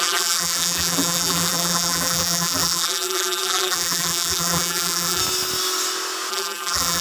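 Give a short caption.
Makita table saw running with a steady whine.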